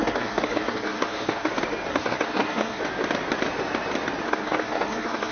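Fireworks crackling and popping in a dense, unbroken string of sharp cracks.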